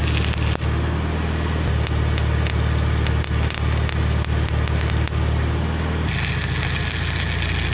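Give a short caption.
Arc welding on thick steel plate: the arc's steady crackle and sizzle over a low hum.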